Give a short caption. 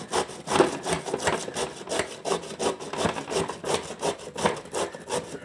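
Raw beetroot grated by hand on a stainless steel grater.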